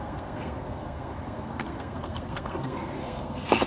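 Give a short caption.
Chinese diesel heater running with a steady low rumble.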